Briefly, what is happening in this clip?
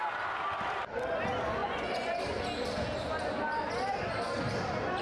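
Basketball game sound in a gym: the ball bouncing on the court and voices of players and spectators echoing in the hall.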